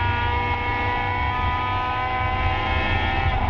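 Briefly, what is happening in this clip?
Race car's engine heard from inside the cabin under hard driving on a circuit.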